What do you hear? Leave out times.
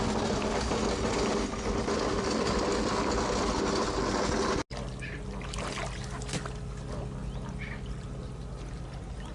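Flock of mallard ducks and geese calling at the water's edge, a busy mix of quacks and honks.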